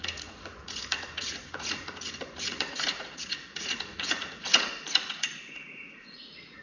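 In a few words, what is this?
ratchet wrench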